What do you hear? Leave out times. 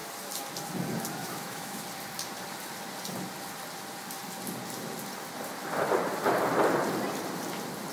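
Heavy thunderstorm rain falling steadily, with rumbles of thunder.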